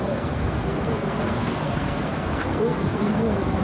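Steady rush of the Athi River spilling over rock ledges in shallow white-water rapids, with faint voices over it.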